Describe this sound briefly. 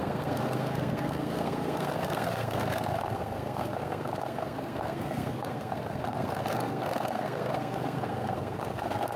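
Motorcycle ride: the bike's engine running steadily under road and wind noise.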